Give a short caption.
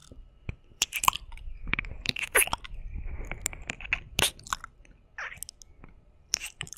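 Close-up wet mouth sounds of licking and kissing on a binaural microphone's silicone ear.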